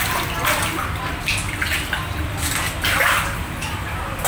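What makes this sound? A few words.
water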